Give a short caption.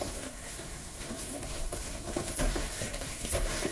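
A baby bouncing in a hanging doorway jumper: soft, irregular patting of feet on a tiled floor and movement of the harness.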